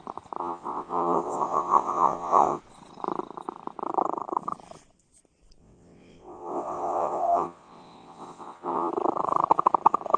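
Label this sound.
cat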